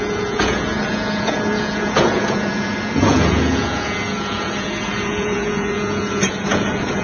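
Hydraulic iron chip baler (briquetting press) running: a steady hum from its hydraulic power unit with scattered sharp clicks and knocks. A louder low surge comes about three seconds in.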